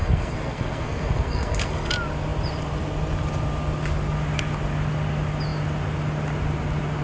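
Outdoor ambience: a steady low hum under a noisy background, with a few faint short bird chirps spread through it and some light clicks.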